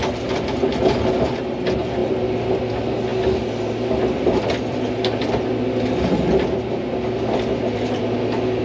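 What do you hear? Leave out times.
Hydraulic excavator's diesel engine running steadily, with a few short knocks from the machine working the ground.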